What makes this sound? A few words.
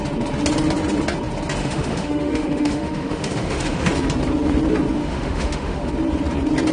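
pigeon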